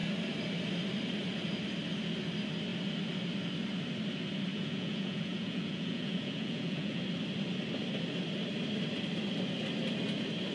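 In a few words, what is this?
freight train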